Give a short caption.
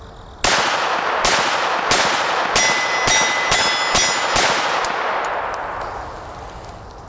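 Beretta 21A .22 pistol fired one-handed with CCI Stinger rounds.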